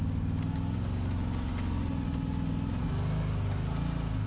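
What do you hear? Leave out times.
Side-by-side UTV engine running at low speed as the vehicle crawls over slickrock, its pitch rising and falling with the throttle.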